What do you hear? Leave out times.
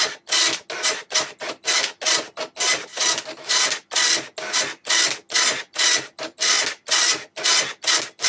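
Epson FX-80 dot-matrix printer printing a program listing line by line.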